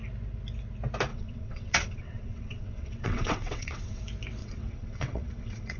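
Tabby cat chewing and biting at the string of a wand toy: faint, scattered soft clicks and crunches, with a few sharper ones and a short cluster near the middle, over a low steady hum.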